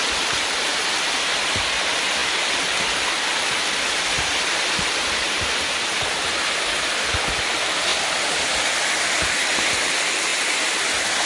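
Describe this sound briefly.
Small stream cascading down a sloping rock face.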